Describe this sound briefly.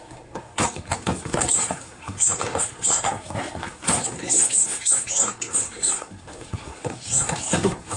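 A puppy's claws clicking and skittering on a hard kitchen floor as it dashes and scrambles around, in quick irregular runs of patter with a few louder knocks.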